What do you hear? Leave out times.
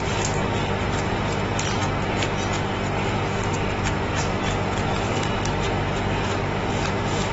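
Tips of small spring-loaded craft snips scratching and gouging along the grain of a thin balsa-wood gate: a run of small irregular scrapes and clicks, roughing the wood to give an aged, weathered surface. A steady low electrical hum sits underneath.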